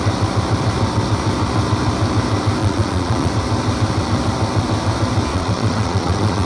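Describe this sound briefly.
A steady low machine hum with a fast, even throb, unchanging throughout.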